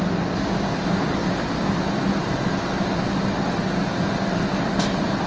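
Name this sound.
CNC router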